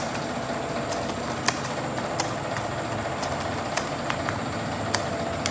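Sharp, irregular clicks and crackles of a folded sheet of old newspaper being handled and pressed between the fingers, over a steady background hiss.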